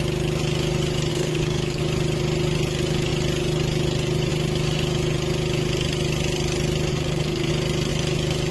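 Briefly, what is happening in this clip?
Towable boom lift's engine running steadily at one speed, a constant drone that does not change in pitch.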